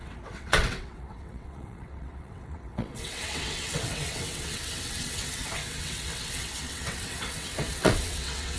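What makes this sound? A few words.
water tap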